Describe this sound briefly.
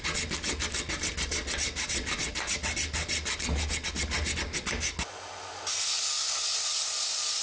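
Electric drill boring holes through wooden knife-handle scales in three runs, each whine rising as the motor spins up and falling away as it stops.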